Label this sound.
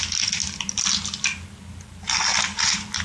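plastic bag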